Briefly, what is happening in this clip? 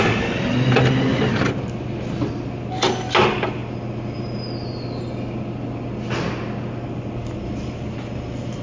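Dixie Narco DN5800 glass-front vending machine delivering a bottle.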